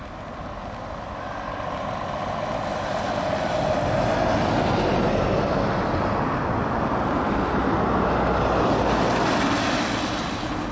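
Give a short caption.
Trucks and vans passing one after another on a wet road, engine rumble and tyre hiss swelling and fading as they go by, with two loud passes.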